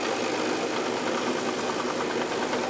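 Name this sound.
belt sander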